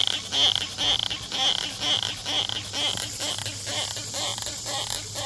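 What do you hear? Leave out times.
Insects calling outdoors.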